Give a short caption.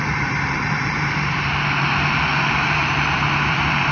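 Steady airport apron noise: the continuous roar and low hum of aircraft and ground equipment, with no single event standing out.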